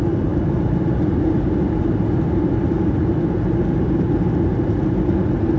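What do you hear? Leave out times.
Steady cabin noise of an airliner in flight, heard from a window seat: a constant low rumble of engines and rushing air, with a faint steady high tone above it.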